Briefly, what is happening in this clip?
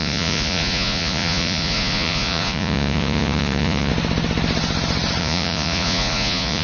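Homemade bench circular saw running steadily while ripping waru (sea hibiscus) wood into battens.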